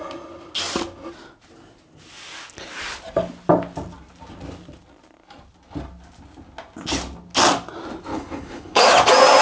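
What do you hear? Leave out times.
A few soft knocks and handling sounds.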